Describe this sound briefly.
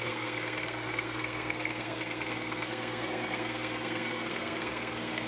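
Huckleberry Railroad No. 12's diesel engine running steadily as the small diesel locomotive and its train pass.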